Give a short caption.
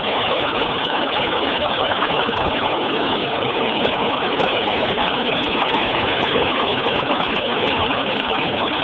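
Steady road noise inside a moving car: engine and tyres running on a rain-wet road.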